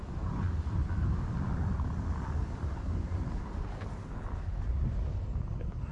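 Low, steady rumble of a Jeep Grand Cherokee's engine working through deep snow, mixed with wind buffeting the microphone.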